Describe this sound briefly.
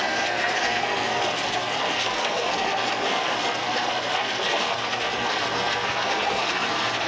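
Tractor engine running steadily under load, driving a rear-mounted stone crusher whose rotor breaks up stones in the soil.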